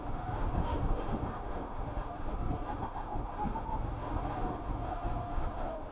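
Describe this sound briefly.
Motorcycle engine running and wind noise on the mic while riding at steady speed.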